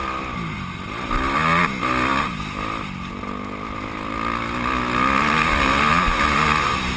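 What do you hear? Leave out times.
Honda CRF250R's single-cylinder four-stroke engine under hard riding, revving up and falling back over and over as the rider works the throttle and shifts.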